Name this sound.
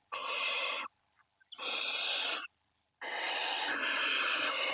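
barn owl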